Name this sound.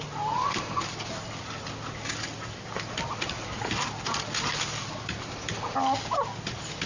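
chicken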